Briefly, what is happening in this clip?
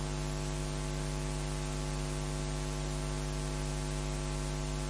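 Steady electrical mains hum with an even hiss behind it, unchanging throughout: the noise of the sound system with nobody at the microphones.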